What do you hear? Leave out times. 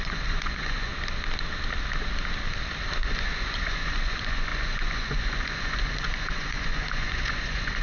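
Rain spattering on a camera mounted on a moving motorcycle, heard as many irregular sharp ticks over a steady hiss of wet tyres and wind on a rain-soaked road.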